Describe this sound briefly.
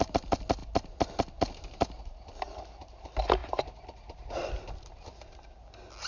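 Airsoft fire.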